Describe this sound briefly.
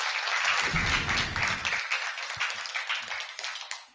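Audience applauding.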